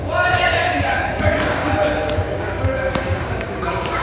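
Children's bare feet thudding on foam mats as they run, about two to three dull thuds a second, with children's high voices calling over them.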